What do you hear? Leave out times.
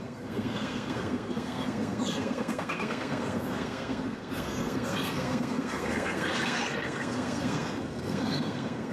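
Double-stack intermodal freight train cars rolling past steadily, with wheels clicking over the rail joints and a brief high wheel squeal now and then.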